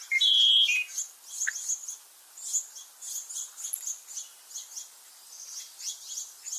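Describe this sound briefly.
Small songbirds chirping and calling.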